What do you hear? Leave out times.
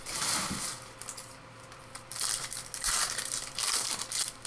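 Foil wrappers of 2018 Topps Chrome trading card packs crinkling and tearing open in the hands, with cards slid and shuffled between them, in an irregular run of rustling bursts.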